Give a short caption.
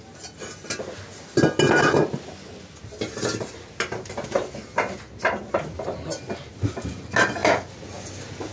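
Hollow bricks clacking and knocking against one another as they are lifted from a stack and set down side by side on a dirt floor, in irregular clusters of sharp clatters.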